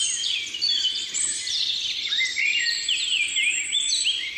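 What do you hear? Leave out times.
Many songbirds singing at once: overlapping chirps, trills and fast repeated notes.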